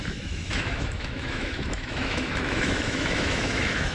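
Wind buffeting the microphone over the rumble of mountain bike tyres rolling fast on a hard-packed dirt trail, with a few short clicks.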